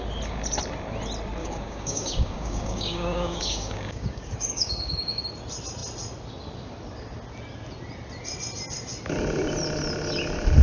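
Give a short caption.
Bumblebee buzzing in flight, a low hum that comes and goes as it moves about.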